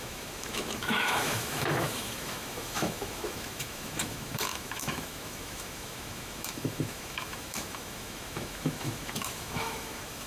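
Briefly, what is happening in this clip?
Plastic diesel fuel return line connectors being pushed onto the injectors of a Mercedes OM642 engine by hand.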